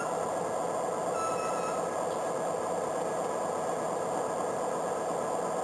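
Norfolk Southern GP38-2 diesel-electric locomotive with its EMD 16-645 engine running steadily. A brief faint squeal comes about a second in.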